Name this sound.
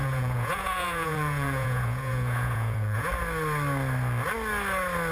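kart engine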